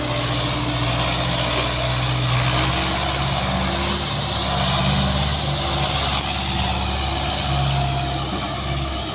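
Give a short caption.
Belarus MTZ-50 tractor's four-cylinder diesel engine running under load as it pulls a trolley loaded with mud, a steady note whose pitch shifts a little now and then.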